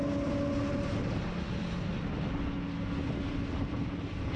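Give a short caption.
John Deere 9610 combine running under load while harvesting oats. It makes a loud, steady machinery din, with a pitched hum that fades in and out.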